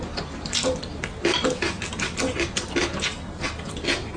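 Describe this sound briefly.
Close-miked mukbang eating: wet chewing and smacking mouth clicks, with taps of wooden chopsticks on a glazed ceramic plate.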